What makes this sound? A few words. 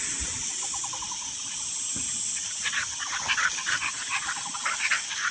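puppy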